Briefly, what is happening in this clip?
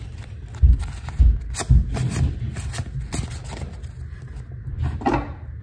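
A stack of 1987 Donruss baseball cards handled and flipped through by hand: a string of short, sharp clicks and rubs as the card edges slide past one another.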